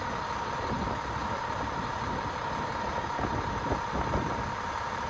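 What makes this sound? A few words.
fire engine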